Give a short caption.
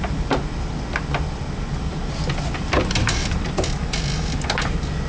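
Pet minks scrambling about inside a wooden cupboard: scattered clicks, knocks and scratchy scrabbling, over a steady low rumble.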